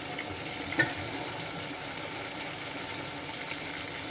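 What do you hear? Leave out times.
Chopped tomatoes frying in hot oil with golden-brown onions and whole spices in an aluminium pot: a steady sizzle.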